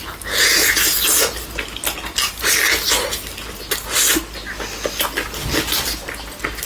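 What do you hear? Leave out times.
A person biting and chewing braised pork hock, in irregular mouthfuls of wet, clicky chewing with louder bites now and then.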